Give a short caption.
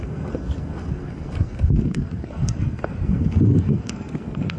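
Footsteps on concrete with handling noise from a handheld camera being carried: scattered clicks and a few dull thumps.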